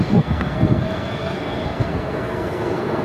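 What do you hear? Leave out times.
NJ Transit Hudson-Bergen Light Rail Kinki Sharyo light rail car pulling into the station and coming to a stop.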